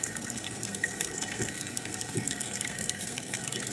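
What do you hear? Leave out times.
Aquarium aeration and filter: a steady stream of air bubbles rising and breaking at the surface, with water trickling and splashing continuously.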